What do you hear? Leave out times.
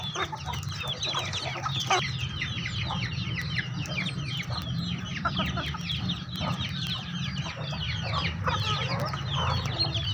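A mixed flock of chickens and young chicks clucking and peeping continuously as they feed, with a dense stream of short, high peeps over lower clucks.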